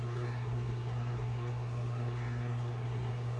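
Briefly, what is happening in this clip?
A steady low hum of background machine noise, unchanging throughout, with no other distinct sound.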